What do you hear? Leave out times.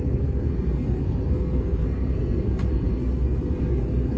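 Steady engine and airflow noise inside the cabin of an Airbus A320-232 in flight, deep and unbroken.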